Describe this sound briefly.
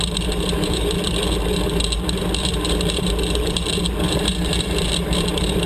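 Steady wind rush and rumble on a bike-mounted camera, with the rolling crunch of tandem mountain bike tyres on a gravel road.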